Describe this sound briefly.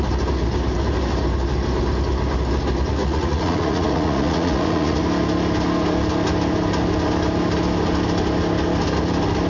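Dirt late model race car's V8 engine running steadily, heard on the in-car camera.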